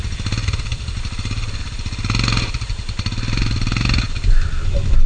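Royal Enfield Himalayan's single-cylinder engine running at low revs, swelling twice as the throttle is opened while the bike struggles up a slippery mud climb. A couple of loud knocks near the end.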